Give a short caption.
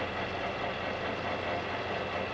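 Engine lathe running steadily while single-point cutting a 20-threads-per-inch thread, its motor and gearing giving a steady hum with a few fixed whining tones.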